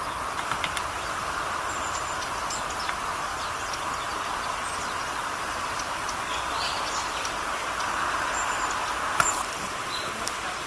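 Steady outdoor background noise with a few faint, short, high bird chirps, and a single click near the end.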